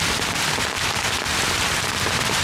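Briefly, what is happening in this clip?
Steady rain falling: a dense, even hiss dotted with countless individual drop ticks.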